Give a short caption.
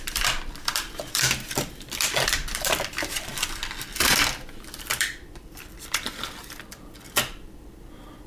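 Plastic and cardboard toy packaging being handled: irregular crackling, rustling and clicking.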